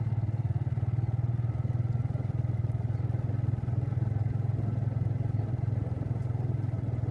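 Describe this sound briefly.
Motorcycle engine running steadily as it is ridden along.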